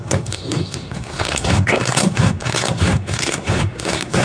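Thick slime squeezed and pressed by hand, giving a dense run of irregular sticky crackles and clicks.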